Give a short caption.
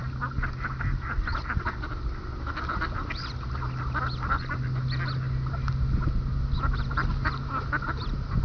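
Pūkeko (Australasian swamphens) feeding on grass close to the microphone: a busy, irregular run of short pecking and nibbling clicks mixed with soft nasal bird calls, over a steady low hum.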